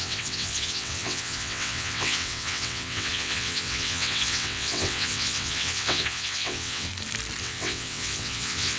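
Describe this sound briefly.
Sliced onions, garlic, spice seeds and curry leaves frying in hot oil in a pan.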